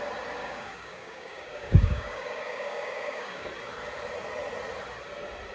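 Handheld hair dryer running steadily, blowing acrylic pour paint across a canvas. A single low thump sounds about two seconds in.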